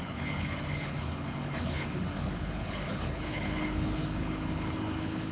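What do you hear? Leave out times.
Hybrid bus heard from inside the passenger saloon while under way: a steady engine drone whose pitch shifts a little, over road noise with a few knocks.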